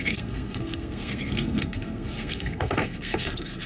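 A metal scraper prying and scraping resin prints and their supports off a resin printer's perforated metal build plate, with irregular scrapes and sharp clicks as pieces break free. The prints are stuck firmly to the plate.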